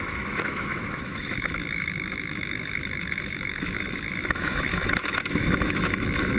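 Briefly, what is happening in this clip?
Mountain bike rolling fast down a dirt trail: a steady rush of wind on the microphone mixed with tyre and bike rattle noise.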